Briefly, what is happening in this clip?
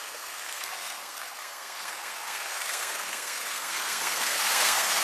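Sea waves washing against a rocky shore, a hissing wash that slowly swells and fades in uneven surges.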